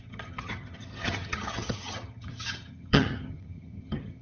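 Hands handling a small cardboard box and a bottle: rustling and scraping as the bottle is slid out of the box, then one sharp knock about three seconds in as it is set down on the desk.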